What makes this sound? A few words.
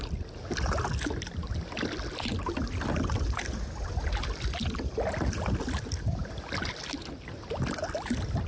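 kayak paddle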